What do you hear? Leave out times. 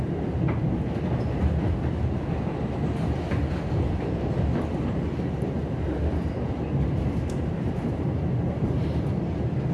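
New York City subway N train running at speed, heard from inside the car: a steady low rumble with a few sharp wheel clicks scattered through it.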